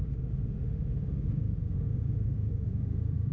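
Motorcycle engine running steadily at low speed, heard from on board the bike as it rolls over a rough dirt trail, with some clatter from the ride.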